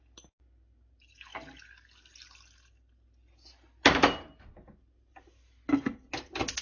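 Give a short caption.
Kitchen clatter of a metal pot, its lid and tongs, with sharp knocks scattered throughout.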